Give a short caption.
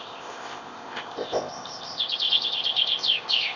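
A songbird singing.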